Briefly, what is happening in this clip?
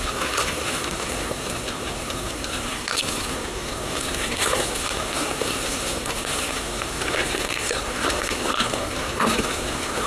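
Bare hands breaking up clods of dried, cracked mud and scooping the wet mud beneath, making scattered sharp cracks and crunches.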